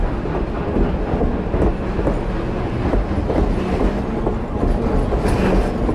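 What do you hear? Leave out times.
Passenger coaches rolling past close by, their steel wheels clicking and clacking over the rail joints over a steady rumble.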